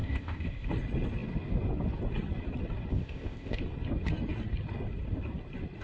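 Dog sled gliding over snow: a steady rushing scrape of the runners with wind on the microphone, and a few sharp knocks.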